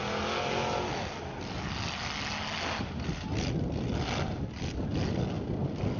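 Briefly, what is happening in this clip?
Demolition derby cars' engines revving hard, loud and continuous.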